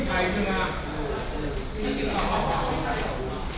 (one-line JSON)
{"title": "新竹客運苗栗總站, Miaoli City - Station hall", "date": "2017-01-18 09:42:00", "description": "Station hall, Many old people", "latitude": "24.57", "longitude": "120.82", "altitude": "59", "timezone": "GMT+1"}